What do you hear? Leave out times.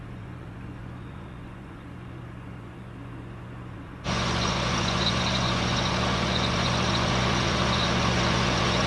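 Fendt Vario 415 tractor's four-cylinder diesel engine running steadily under load while pulling a reversible plough, with a thin high whine over the engine note.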